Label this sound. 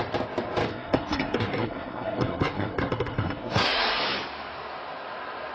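machine gun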